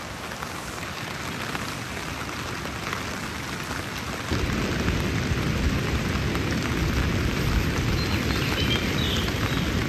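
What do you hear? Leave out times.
Steady rain falling, an even hiss.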